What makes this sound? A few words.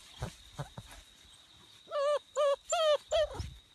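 dog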